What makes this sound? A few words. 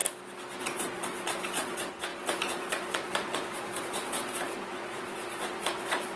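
hand saw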